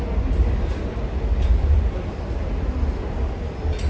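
Low, steady rumble of an underground metro station concourse.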